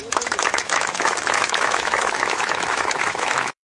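Audience clapping, starting just after the band's final chord has faded and quickly becoming dense, steady applause. It is cut off abruptly near the end.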